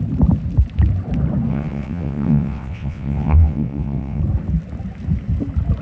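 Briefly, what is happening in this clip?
Muffled underwater sound picked up by a camera held below the surface: low water noise with many irregular knocks and bumps.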